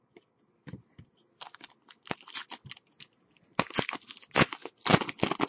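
Foil wrapper of a Panini Elite basketball card pack being torn open and crinkled by hand: a run of sharp crackling rips, loudest and densest in the second half.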